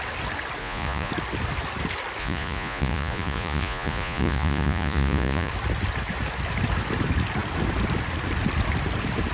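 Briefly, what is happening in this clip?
Shallow rocky stream flowing and babbling over and around stones, a steady, continuous rush of water.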